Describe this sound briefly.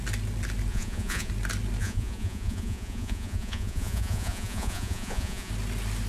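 Vegetables sizzling steadily as they stir-fry in a frying pan.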